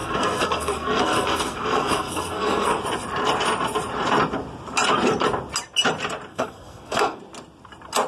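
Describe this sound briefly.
Semi-trailer landing gear being worked with its hand crank.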